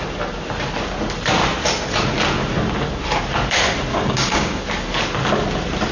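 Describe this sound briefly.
Kitchen knife cutting and prying at a lobster's hard shell on a wooden cutting board: irregular sharp clicks and cracks of blade on shell and board.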